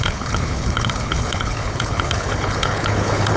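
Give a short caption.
Wind noise and road rattle on a handlebar-mounted camera of a road bike in motion, with frequent small clicks. Cars pass on the road.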